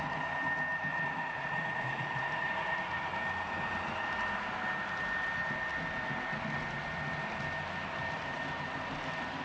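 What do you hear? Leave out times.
Model trains running on layout track.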